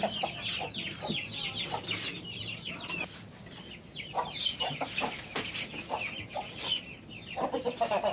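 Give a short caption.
Aseel chickens clucking in their pen.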